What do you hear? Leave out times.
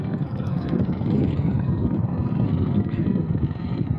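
Water sloshing and lapping against a small outrigger boat's hull, heard as a steady low rumble.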